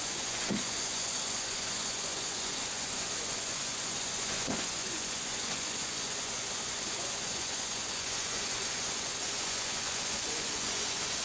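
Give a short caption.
Motor-driven Lego Technic plastic gear mechanism running steadily, a continuous whir and hiss as it tilts and turns its platform.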